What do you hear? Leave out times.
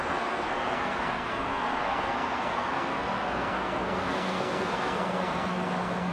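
Steady motorway traffic noise: a continuous rush of cars and trucks passing at speed.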